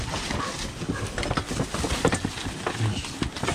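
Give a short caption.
A horse-drawn cart on the move: a busy, irregular stream of knocks and clicks from the horse's hooves and the wooden cart and harness rattling.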